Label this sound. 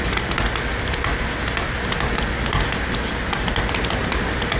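stylus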